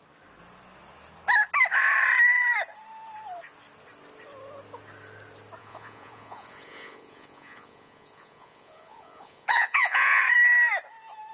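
A rooster crowing twice, about eight seconds apart; each crow is loud and lasts just over a second, ending on a falling note.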